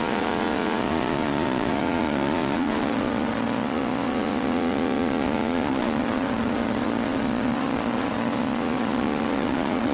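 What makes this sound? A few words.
ATV engine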